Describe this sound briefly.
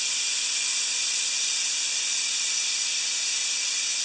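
Compressed air hissing steadily from an open air hose as the tanks are bled down, with the larger air compressor running underneath as a steady hum, kicked on by the falling tank pressure.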